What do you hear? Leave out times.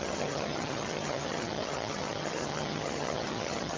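Steady rushing noise of a swollen, muddy river in flood, even and unbroken.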